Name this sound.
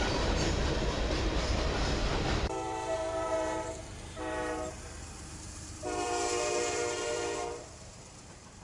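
train horn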